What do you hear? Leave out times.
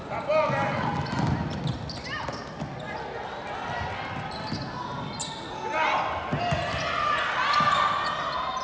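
Live game sound of a women's basketball game in a gymnasium: the basketball bouncing on the hardwood court, with calls and shouts from players, coaches and spectators.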